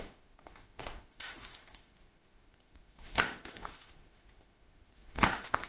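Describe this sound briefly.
Clear slime being pressed and kneaded by hand, crackling and popping irregularly, with a few louder pops standing out.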